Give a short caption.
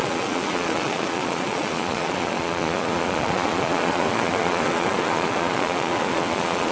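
Steady outdoor rushing noise, an even hiss with no distinct events, of the kind made by surf, rain or wind.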